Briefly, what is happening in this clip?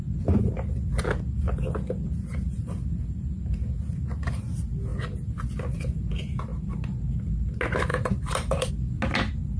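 A cardboard toy box and its packaging being opened and handled.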